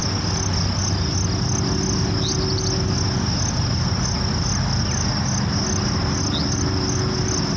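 Steady, high-pitched trill of field insects such as crickets, pulsing evenly, over a low outdoor rumble.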